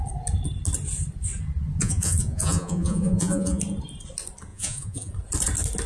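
Computer keyboard typing: irregular single keystrokes, with a quick run of them near the end.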